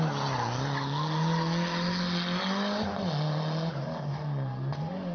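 Rally car passing at speed on a special stage, its engine note rising and falling repeatedly as the driver lifts and gets back on the throttle through the bend, with a short sharp crack near the end.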